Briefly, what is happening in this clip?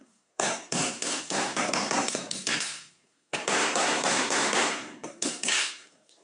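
Wooden mallet knocking on the rusty steel frame and rods of a chisel mortiser to drive the parts apart, in bursts of rapid knocks with short pauses between. Loose metal parts clink as they are handled.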